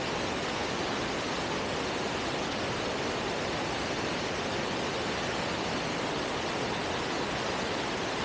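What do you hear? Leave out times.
Water released through a dam's open gates, gushing out in a steady, powerful rush.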